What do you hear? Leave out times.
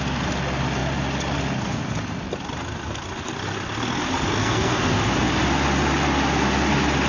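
Kubota farm tractors' diesel engines running steadily while working a flooded rice paddy, the engine pitch stepping up and down a few times as they change speed.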